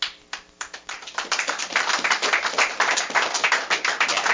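A group of people applauding, beginning with a few scattered claps and filling out into steady clapping about one and a half seconds in.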